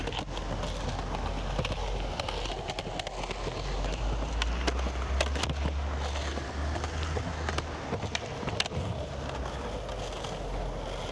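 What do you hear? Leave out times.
Skateboard wheels rolling over pavement, a steady rumble, with several sharp clacks of boards popping and landing spread through it.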